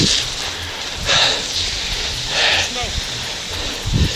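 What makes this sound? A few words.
skis on snow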